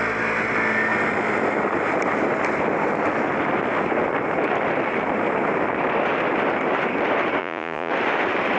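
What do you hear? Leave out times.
Steady wind rush on an action camera's microphone and tyre and road noise while cycling.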